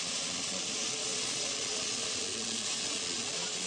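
Qantas Airbus A380's four Rolls-Royce Trent 900 jet engines running loud and steady as the airliner rolls along the runway for takeoff. It is a constant wide rush of noise with a steady droning tone in it.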